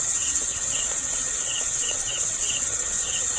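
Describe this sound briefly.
Pieces of maida dough deep-frying in sunflower oil, a light sizzle with scattered pops. Over it runs a steady high insect trill from crickets.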